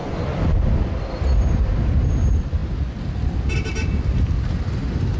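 Roadside traffic noise: a steady low rumble of passing vehicles. About four seconds in comes a short, high-pitched toot.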